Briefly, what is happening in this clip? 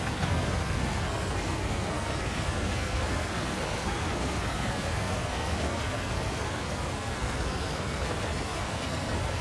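Heavy rain pouring down and floodwater rushing through a street: a dense, steady noise.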